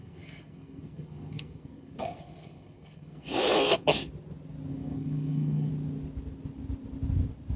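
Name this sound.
sneeze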